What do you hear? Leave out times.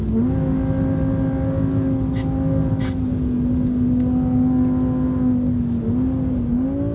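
Audi R8's 5.2-litre V10 through an ASG aftermarket valve exhaust, heard from inside the cabin under way at speed. Its engine note steps up and dips several times.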